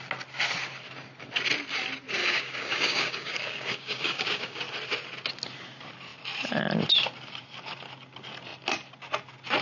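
Corrugated paper crinkling and rustling in the hands while paper fasteners are pushed through punched holes in the hat, in small irregular crackles. A short, louder low sound comes about seven seconds in, and a sharp click near the end.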